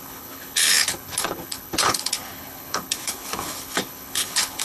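Off-screen handling of small metal hand tools: a short scraping rustle about a second in, then a run of light, irregular clicks and taps.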